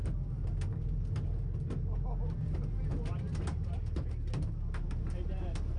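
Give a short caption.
Steady low rumble of the sportfishing boat's engines and wind on the microphone.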